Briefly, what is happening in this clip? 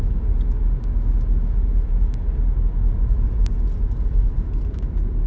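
Car driving at steady speed, heard from inside the cabin: a continuous low rumble of tyres on the road and the engine, with scattered faint ticks.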